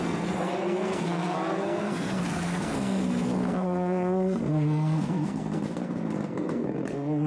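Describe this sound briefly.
Rally cars driven flat out through stage corners one after another. Their engines rev up and drop back in steps at each gear change, with some tyre squeal.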